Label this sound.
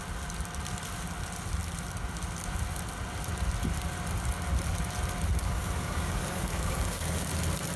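tractor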